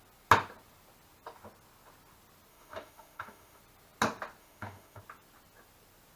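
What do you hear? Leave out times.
Irregular sharp clicks and scrapes of a hand tool cutting and trimming a hole in the plastic of a 5-gallon bucket: about a dozen and a half strokes with uneven pauses between them.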